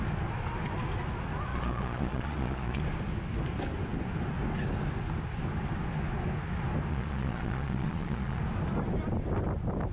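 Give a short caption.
Steady wind noise buffeting the microphone of a camera on a road bike riding at about 16 mph, a low rumble-heavy rush.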